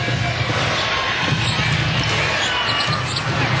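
A basketball being dribbled on a hardwood court over the steady noise of an arena crowd during live play.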